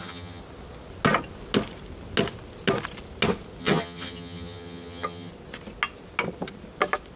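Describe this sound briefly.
Knife cutting and whittling wooden sticks: a string of sharp, irregular wooden knocks and cuts as the blade bites into the wood.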